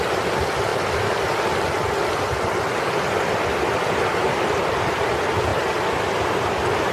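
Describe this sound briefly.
Steady rushing noise with wind buffeting the microphone in low, irregular gusts.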